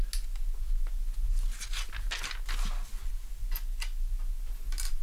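Plastic LEGO bricks clicking and rattling as pieces are picked up and pressed together: a handful of short, irregular light clicks over a low steady hum.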